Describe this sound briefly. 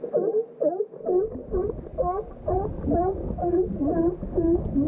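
California sea lions calling underwater: a dense chorus of many short, wavering barks and bleats overlapping one another, over a low rumble of water.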